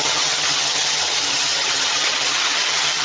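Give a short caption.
Large quadcopter with four Emax MT3515 motors turning 15x4 propellers, hovering.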